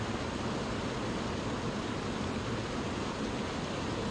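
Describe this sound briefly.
Mountain headwater stream pouring over a small rocky cascade: steady rushing of white water.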